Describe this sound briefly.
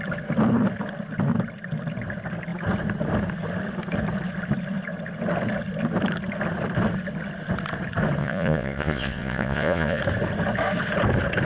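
Water rushing and splashing past the hull of an RS Aero sailing dinghy moving fast in a fresh breeze, mixed with wind on the deck-mounted camera's microphone: a steady, surging rush with no distinct knocks.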